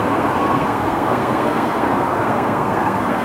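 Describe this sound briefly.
Steady outdoor background rumble, typical of distant city traffic.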